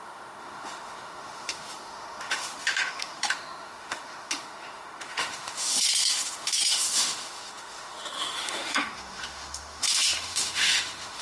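Metal kitchen tongs clicking and scraping against a metal baking tray as food is turned and moved, in short scattered clatters, the loudest about halfway through and again near the end.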